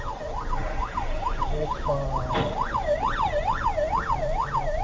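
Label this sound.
siren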